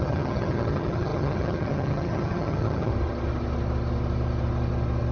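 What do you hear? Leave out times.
1999 GMC C7500 grain truck's engine running at idle.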